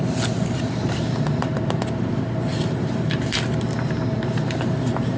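Pages of a paperback picture book being turned by hand: soft paper rustles and small clicks, with one sharp snap about three and a half seconds in, over a faint steady room hum.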